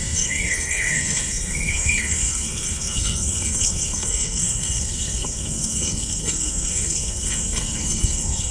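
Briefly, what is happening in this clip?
Steady high-pitched chorus of crickets.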